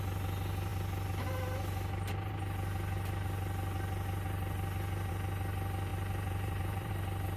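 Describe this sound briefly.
Tractor engine running steadily with its hydraulics engaged, driving a Sipma Maja OS7531 bale wrapper as it moves itself into transport position.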